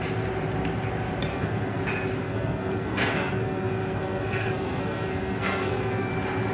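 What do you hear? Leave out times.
A steady machine-like hum fills the room, with occasional light clinks and taps of chopsticks and a spoon against dishes.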